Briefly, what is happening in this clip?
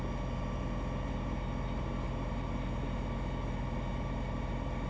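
John Deere 2032R compact tractor's three-cylinder diesel engine running steadily at working speed, driving its 60-inch front-mounted snowblower as it throws snow. The drone holds even, with no change in pitch or level.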